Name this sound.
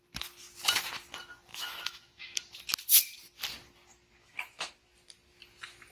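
hand tool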